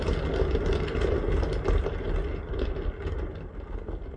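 Lazy susan turntable loaded with a painted stack of wood panels, spun by hand: a steady rumble with small rattles that starts suddenly and fades away from about three seconds in as the spin slows.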